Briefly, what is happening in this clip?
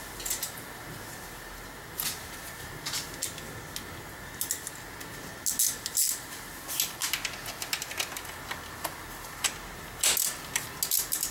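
Ratchet wrench clicking as it is swung back and forth on a throttle body bolt.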